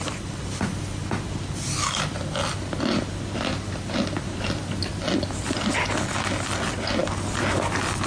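Fingers crushing and crumbling chunks of dry starch: faint, irregular crunches with a few sharper snaps.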